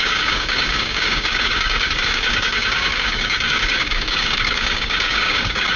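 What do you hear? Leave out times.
Lift-hill chain of a GCI wooden roller coaster clattering and rattling steadily as it hauls the train up the lift hill.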